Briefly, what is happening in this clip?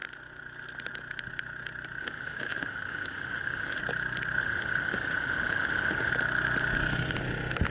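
Outboard motor running steadily, with a constant high whine, under a wash of rain and wind noise.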